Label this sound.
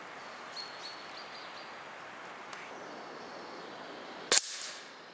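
air rifle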